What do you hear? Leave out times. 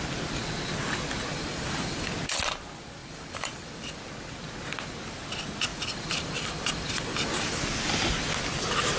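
Walther PPQ M1 9mm pistol being handled.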